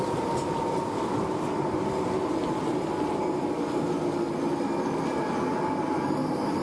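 Long low-floor articulated electric tram rolling slowly along the platform: steady running noise of the wheels on the rails with a steady whine over it, and a fainter higher whine joining near the end.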